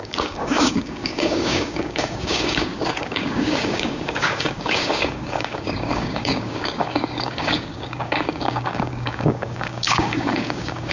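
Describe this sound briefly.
A person biting into and chewing a cheeseburger close to a clip-on microphone: wet mouth sounds broken by irregular sharp clicks.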